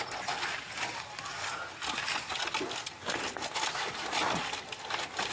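Dry leaves crackling, rustling and tearing as they are pulled off a large spiky-leaved plant, with irregular sharp snaps.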